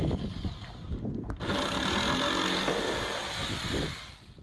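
Corded electric jigsaw sawing through a coated plywood board, cutting a handle hole. A short first cut breaks off a little over a second in, then a longer steady cut stops shortly before the end.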